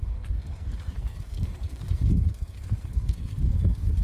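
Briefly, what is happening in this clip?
A fountain's water splashing steadily, under a low, uneven rumble on the microphone.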